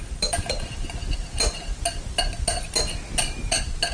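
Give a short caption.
A spatula scraping and tapping against glass bowls as melted butter is scraped out, making a run of light, irregular clicks and clinks.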